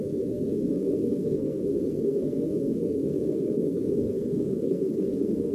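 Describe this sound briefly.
A dense, steady low rumbling drone of noise with no clear pitch, slowly growing louder, and a faint thin steady tone above it: the installation's ambient soundscape.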